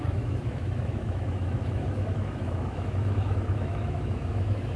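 Steady low rumble of a vehicle's engine and road noise, heard from inside the moving vehicle.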